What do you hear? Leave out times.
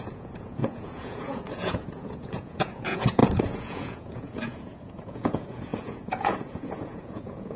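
A toy box and its packaging being handled and opened.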